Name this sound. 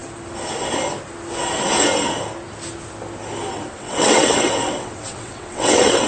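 mower deck spindle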